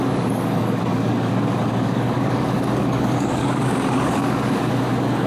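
City street traffic: vehicle engines running in a steady low hum, with no single event standing out.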